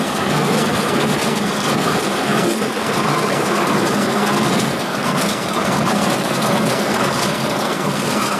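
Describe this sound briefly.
Tractor engine running under load with a John Deere 459 small square baler working behind it, giving a steady, loud mechanical clatter with repeated knocks as hay is picked up and baled.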